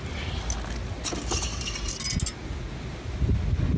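Metal engine-oil dipstick rattling and clinking in its tube as it is pulled out, in a short cluster of light metallic clinks between about one and two and a half seconds in, over a low rumble.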